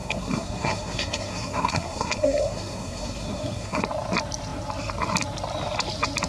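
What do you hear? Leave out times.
Young macaque eating fruit: irregular crunchy bites and chewing clicks.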